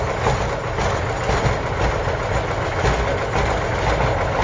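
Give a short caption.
Combine harvester's diesel engine running steadily.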